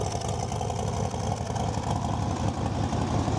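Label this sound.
motorcycle engine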